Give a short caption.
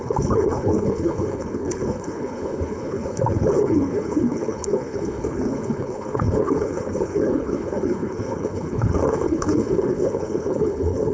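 Muffled underwater bubbling and gurgling from the air escaping out of helmet-diving helmets, with scattered sharp clicks.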